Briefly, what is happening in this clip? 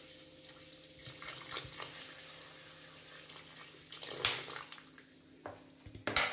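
Mineral water pouring from a plastic bottle into a large pot already full of liquid, a steady faint splashing.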